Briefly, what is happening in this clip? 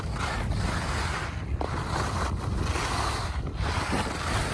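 Wind buffeting the microphone: a rumbling rush of noise that swells and dips in gusts.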